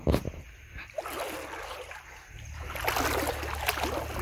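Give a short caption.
River water splashing and sloshing around a person wading waist-deep.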